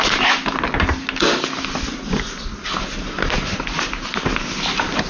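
Footsteps and the rustle of a fabric laundry hamper on a wire frame being carried, with irregular small clicks and one sharp click about a second in.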